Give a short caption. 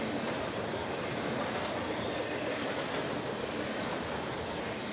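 A Union Pacific intermodal freight train's double-stack container well cars passing close by at speed: a steady, unbroken rolling noise of wheels on rail.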